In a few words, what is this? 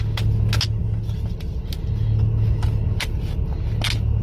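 shaker bottle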